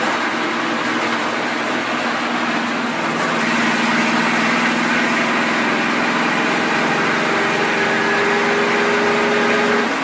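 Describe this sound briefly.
Stock race car's engine heard from inside the cockpit at speed.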